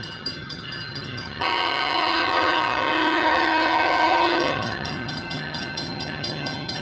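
Locomotive air horn sounding one long blast of about three seconds, starting about one and a half seconds in and fading out, the loudest sound here. Under and around it the grade-crossing signal bell dings steadily, about four times a second.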